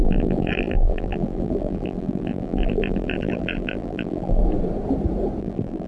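Steady low underwater water noise with irregular clusters of short, high clicks: the rattle inside a hard-bodied jerkbait lure clicking as it is twitched through the water.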